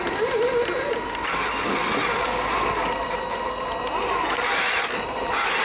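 Radio-controlled scale crawler truck climbing a mossy bank: its small electric motor and geared drivetrain whine steadily, surging louder about one and a half seconds in and twice near the end.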